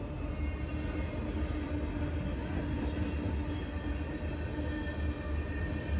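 Freight cars of a Canadian National manifest train, autoracks and then tank cars, rolling past at speed. It is a steady heavy rumble of steel wheels on rail, with faint thin squealing tones from the wheels.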